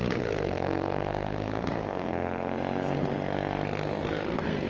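A drag-racing motorcycle engine accelerating hard at full throttle down the strip, with a sharp break in the engine note at each upshift, three times.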